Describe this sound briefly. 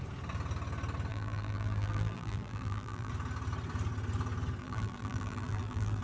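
Swaraj tractor's diesel engine running steadily.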